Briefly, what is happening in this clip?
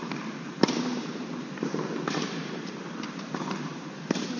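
Tennis ball struck by rackets and bouncing on the court in a rally.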